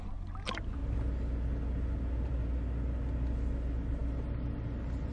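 Pickup truck engine running with a steady low drone. A few brief knocks in the first second.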